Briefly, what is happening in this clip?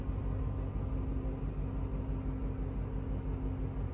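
Steady machinery drone from a large container ship underway: an even, unchanging hum over a fast low throb.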